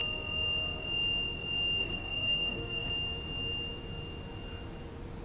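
Struck singing bowl ringing out and slowly dying away, its tone wavering in a slow pulse about once a second. The high tone fades out about four and a half seconds in.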